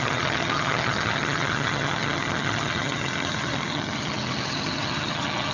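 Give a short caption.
Tractor engine running steadily while driving a straw reaper that cuts and chops wheat stubble into straw (bhusa), a continuous heavy mechanical din.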